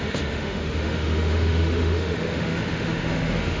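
JMC 2022 light truck's engine running under way, heard from inside the cab. Its low hum builds about a second in and eases a little past the middle.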